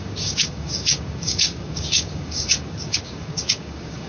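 Fingertips pressing and pulling apart a dab of foamy cream cosmetic close to the microphone, making sharp, sticky, high-pitched crackles about twice a second.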